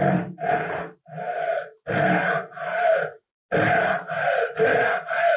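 Hacksaw cutting through an old, weathered wooden axe handle held in a vise: rasping back-and-forth strokes about two a second. It pauses briefly a little past halfway, then the strokes resume quicker.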